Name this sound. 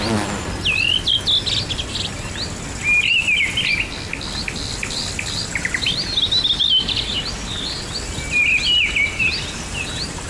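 songbird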